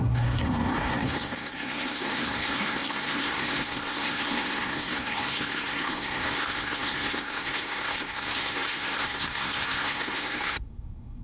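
Chrome faucet running, a steady stream of water pouring into a sink; it starts about half a second in and cuts off suddenly near the end.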